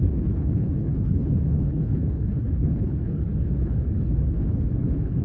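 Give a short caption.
Cabin noise of a Boeing 737-900ER landing, a steady rush of airflow and engine sound.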